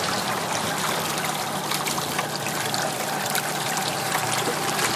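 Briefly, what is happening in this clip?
Water sloshing and rushing around a small open fishing boat, a steady noise with scattered small ticks.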